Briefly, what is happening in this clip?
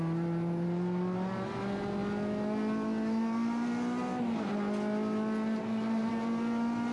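Honda Civic EG race car engine at racing revs, heard from inside the cabin.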